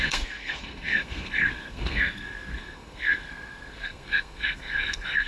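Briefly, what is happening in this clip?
A flock of crows cawing continuously and excitedly, broken by sharp reports from a 12-gauge over-and-under shotgun, about nine shots spread through, some in quick pairs.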